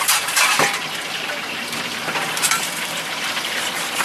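Cleaver knocking on a wooden chopping block as raw fish is cut, a few sharp strokes in the first second and one more partway through, the last with a short metallic ring, over a steady hiss.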